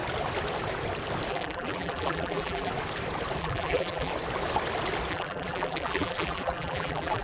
Soundscapes > Nature
Gentle stream before waterfall
Gentle stream picking up speed with the crash of the falls in the left channel. ORTF, Line Audio CM4's.
waterfall, river, stream, field-recording, water